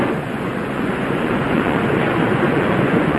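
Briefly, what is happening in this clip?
Waterfall.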